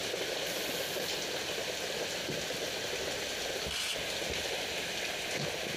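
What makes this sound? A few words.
rain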